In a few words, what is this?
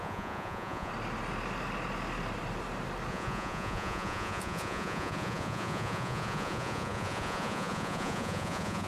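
jet airliner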